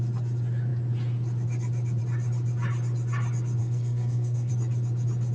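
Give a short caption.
Graphite pencil shading on paper with the side of the lead: soft, irregular scratching strokes as an area is filled in with an even medium tone. A steady low hum runs underneath.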